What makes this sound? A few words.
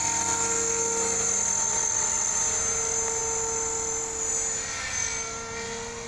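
RC helicopter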